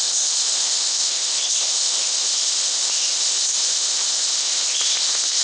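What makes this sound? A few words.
insects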